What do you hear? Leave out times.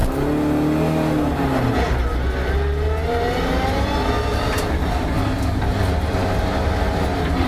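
Peugeot 306 rally car's engine heard from inside the cabin, pulling along a gravel track at moderate revs.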